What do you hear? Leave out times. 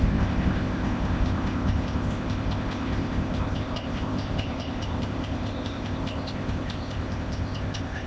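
CSX mixed freight train rolling away from a grade crossing: a steady rumble of wheels on rail that slowly fades.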